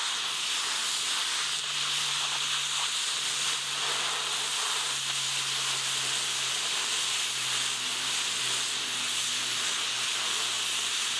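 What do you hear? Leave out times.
Lincoln Electric Port-A-Torch oxy-acetylene cutting torch blowing a loud, steady hiss as its oxygen jet cuts through a metal bar.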